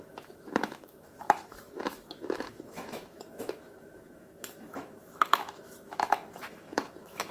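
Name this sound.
crunchy snack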